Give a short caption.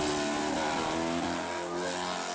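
Race car engines at full throttle on a hill climb, several cars in turn. The revs climb and drop sharply with each gear change.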